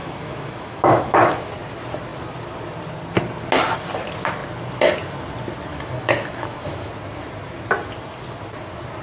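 A bowl and a wooden spoon knocking against the rim and sides of a stainless steel pot as pitted sour cherries are tipped in onto a layer of sugar: about eight sharp knocks, two close together about a second in, a cluster in the middle and a last one near the end.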